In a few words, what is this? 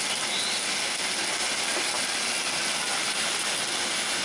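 sizzling meat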